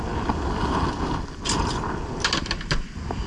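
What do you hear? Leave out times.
Wind rumbling on the microphone, with scattered clicks and knocks from gear being handled in the back of a vehicle among plastic buckets.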